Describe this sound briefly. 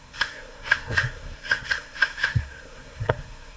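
Sharp clicks and knocks.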